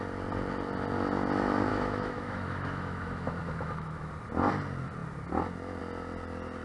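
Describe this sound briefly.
Yuki SM 125 motorcycle's single-cylinder 125 cc engine through an aftermarket universal end-can exhaust, heard from on board: running at low revs while slowing.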